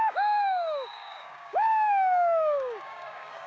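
A person close to the microphone whooping three times, long high "woo" calls that each fall away in pitch, over a crowd cheering and applauding a touchdown.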